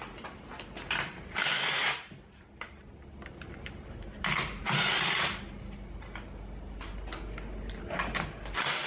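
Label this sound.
cordless drill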